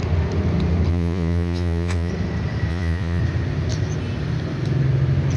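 Steady low rumble with a few faint scattered clicks.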